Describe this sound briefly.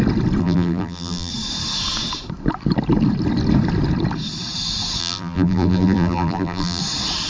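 Scuba regulator breathing heard underwater: a short hiss as each breath is drawn through the demand valve.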